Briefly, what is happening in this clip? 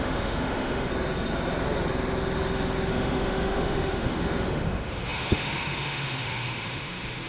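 Factory production machinery running: a loud, steady rumble with a few held tones.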